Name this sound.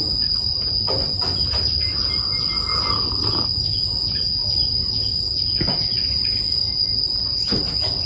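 rooster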